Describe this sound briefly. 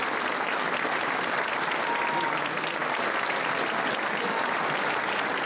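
A large audience applauding steadily, with dense, continuous clapping.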